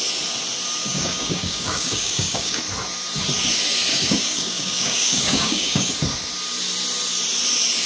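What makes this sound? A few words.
vacuum cleaner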